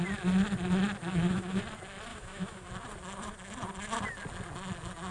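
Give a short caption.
A flying insect buzzing.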